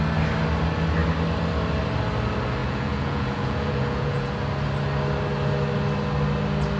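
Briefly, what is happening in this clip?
ACA Hurricane outdoor warning siren winding down, its tone falling slowly in pitch, with a low rumble that grows louder underneath.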